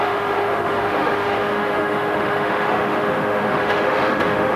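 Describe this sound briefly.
Outboard motor of a coaching launch running steadily at cruising speed, a constant engine hum over water and wind noise.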